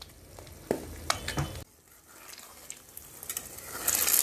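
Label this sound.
frying eggs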